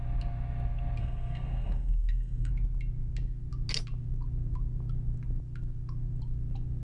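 A low steady drone with many small scattered clicks and drip-like ticks. A held higher tone over the drone cuts off about two seconds in, and a single sharp crack comes about four seconds in.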